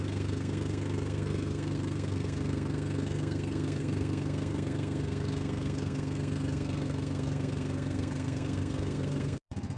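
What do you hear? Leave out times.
Inboard engine of a motorised wooden outrigger boat (bangka) running steadily under way, a continuous low drone over a hiss.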